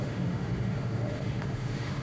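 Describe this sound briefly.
A young female ragdoll cat in heat purring steadily while being stroked.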